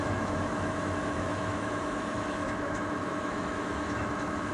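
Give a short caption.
Steady hiss of the 241P17 steam locomotive standing under steam, with a few held humming tones and occasional faint ticks.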